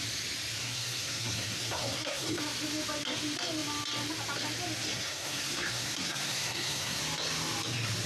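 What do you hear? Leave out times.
Young jackfruit sautéing with pork, onion, ginger and tomato in a hot pan: steady sizzling, with a spatula scraping and knocking against the pan as it is stirred.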